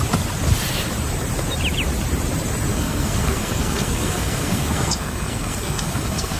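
Shallow marsh water splashing and trickling under a young lion's paws as it steps through wet grass at the water's edge, with a soft thud about half a second in and a few short high chirps.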